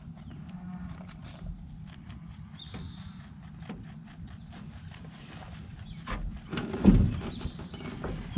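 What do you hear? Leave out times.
A rabbit chewing and nibbling food close to the microphone, a quick run of small crunching clicks.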